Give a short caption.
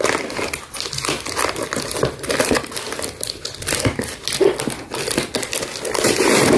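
Packing tape being peeled and torn off a cardboard parcel by hand, with the cardboard flaps rustling and creasing as they are pulled open.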